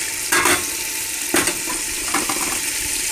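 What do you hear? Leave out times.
Chicken pieces and tomatoes sizzling in oil in an aluminium pot while a metal ladle stirs them, with repeated sharp clinks and scrapes of the ladle against the pot.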